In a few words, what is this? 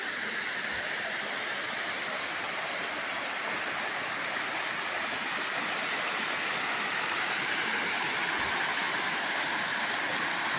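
waterfall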